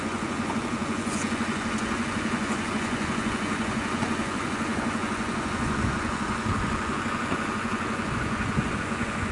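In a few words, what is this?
fire engine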